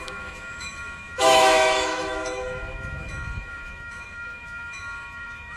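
Union Pacific SD70M diesel locomotive sounding its air horn as it passes close by. One blast cuts off as the sound begins, and a second, louder blast starts about one and a half seconds in and lasts about two seconds before fading. Under the horn is the low rumble of the locomotive going by.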